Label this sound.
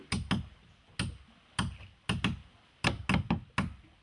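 hammer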